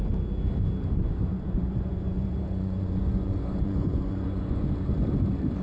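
Fishing boat's outboard motor running under way, a steady low drone, with wind buffeting the microphone.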